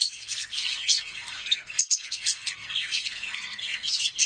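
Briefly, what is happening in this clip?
A flock of small birds chirping and chattering continuously, many calls overlapping.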